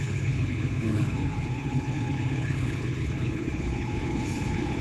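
Long freight train of cement wagons rumbling past on the rails, a steady low rumble with a faint thin whine that comes and goes.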